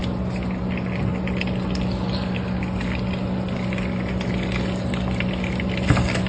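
Butter faintly sizzling and crackling in a nonstick frying pan, over a steady low hum. There is one sharp knock about six seconds in.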